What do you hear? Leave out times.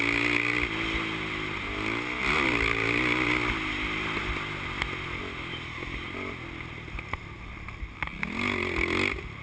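Honda TRX450R quad's single-cylinder four-stroke engine under racing throttle, revving up and falling away again and again as it is ridden hard and eased off, with a few sharp knocks.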